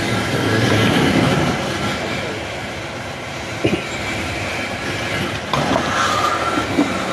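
Steady low hum of workshop machinery, with a few sharp clicks and knocks: one about four seconds in and a pair a couple of seconds later.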